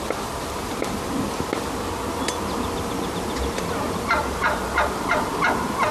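Wild turkeys calling: a few sharp single clucks, then from about halfway through a series of about eight yelps, roughly three a second.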